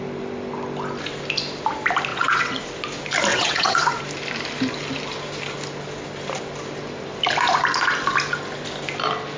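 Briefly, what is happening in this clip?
Juice poured in a stream into a clear plastic bottle, a splashing pour whose pitch rises steadily as the bottle fills. Later come two shorter bursts of clinking and handling noise from the bottles.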